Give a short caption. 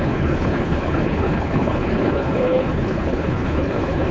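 Jet airliner engines running, a loud steady rush with faint steady whining tones above it.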